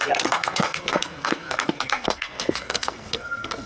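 A small group of people clapping by hand, an irregular patter of claps that thins out and fades after about three seconds.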